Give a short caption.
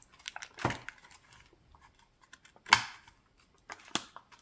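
Clear cellophane treat bags crinkling as they are handled and filled.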